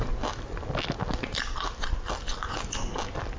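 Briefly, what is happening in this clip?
Close-miked chewing and biting of a soft cream-filled pastry coated in shredded floss and seaweed, with many small, irregular crunches and clicks.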